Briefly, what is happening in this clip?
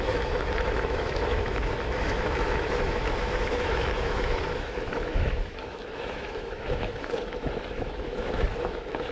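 Gravel bike tyres rolling over a loose gravel track, heard from the handlebars, with a low rumble of wind on the microphone.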